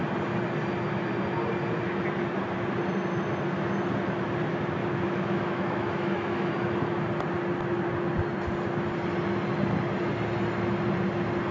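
Steady background noise: an even rushing hiss with a constant low hum.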